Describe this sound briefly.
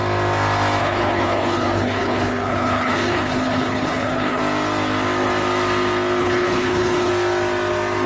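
Pickup truck engine held at high revs in a burnout, rear tyres spinning in the dirt.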